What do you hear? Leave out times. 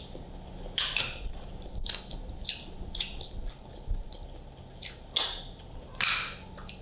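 Fingers peeling the buttery shells off boiled shellfish: irregular wet crackles and sticky clicks, with some mouth sounds from eating, over a low steady hum.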